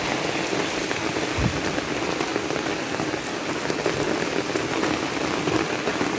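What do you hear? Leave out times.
Steady rain falling on wet, flooded ground.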